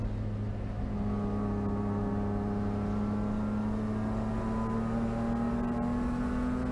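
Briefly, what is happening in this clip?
BMW race car's engine accelerating under power.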